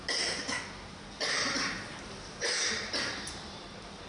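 A person coughing three times, about a second apart, each cough fading in the room's echo.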